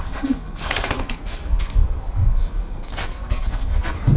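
A dog making small sounds, with scattered short clicks and a low rumble throughout.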